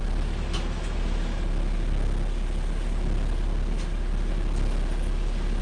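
Engine cooling fan of a Volvo B7TL double-decker bus running with a steady hoover-like whirr over the engine, heard from inside the passenger saloon, with a few light ticks.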